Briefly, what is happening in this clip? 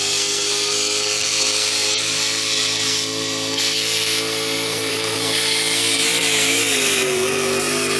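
Economy hot rod pulling tractor engine at full throttle, dragging a weight-transfer sled.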